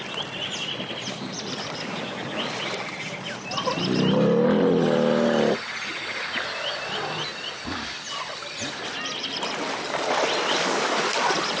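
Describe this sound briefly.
A pair of elephants playing in a waterhole.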